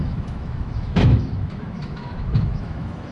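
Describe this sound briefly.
Three sharp clunks at the 1958 Chevrolet Impala's door.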